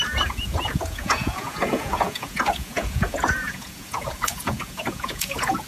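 Small waves lapping against a fishing boat's hull over a low rumble, with a rapid high ticking in the first second and a few sharp clicks near the end.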